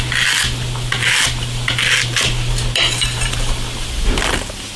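Chinese cleaver slicing fresh ginger on a wooden stump chopping block: several short rasping strokes of the blade through the root and across the wood, roughly a second apart, with a steady low hum beneath that stops about four seconds in.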